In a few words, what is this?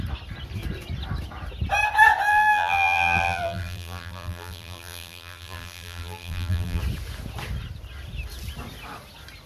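rooster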